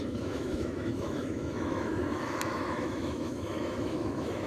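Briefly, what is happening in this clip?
Hand-held propane torch burning steadily while heating plastic water pipe to soften it for fitting onto a barbed fitting.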